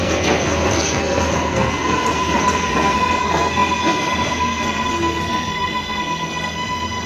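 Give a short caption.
R188 subway trains rolling on steel rails.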